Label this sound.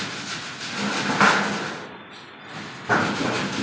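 hammer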